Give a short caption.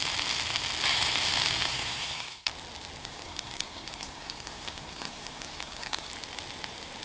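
Bacon strips sizzling directly on the glowing embers of a wood fire, with scattered pops and crackles. The sizzle is steady.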